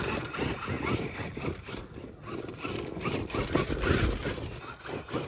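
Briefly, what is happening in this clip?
Axial Ryft RC rock bouncer's brushless motor and drivetrain whining in short throttle bursts while the tyres spin and scrabble in loose dirt.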